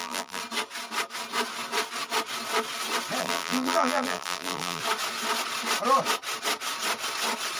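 Hand saw cutting through a wooden plank in quick, regular back-and-forth strokes.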